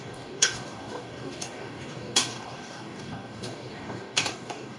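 Stirring spoon knocking and scraping against a stainless steel kadai while thick chicken curry is stirred, with a few sharp clinks, the loudest about two and a half seconds in.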